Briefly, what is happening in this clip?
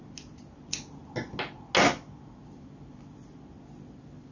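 A few short rustles and light taps from handling the crochet work and hook.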